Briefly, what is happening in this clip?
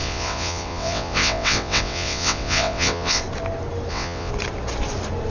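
Tarot cards being shuffled by hand: a run of soft, irregular flicks and clicks.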